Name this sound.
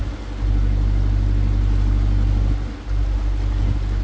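boat engine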